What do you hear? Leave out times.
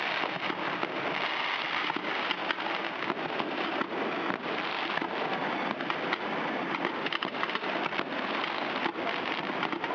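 Fireworks display in full barrage.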